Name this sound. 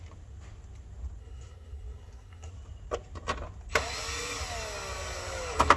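power drill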